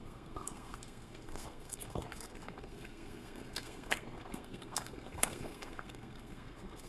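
Two people biting and chewing pepperoni pizza close to the microphones: scattered crunches of crust and wet mouth clicks, the sharpest a little over three and a half and five seconds in.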